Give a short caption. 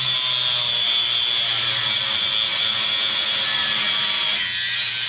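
Corded angle grinder cutting steel at the backhoe bucket's pivot linkage.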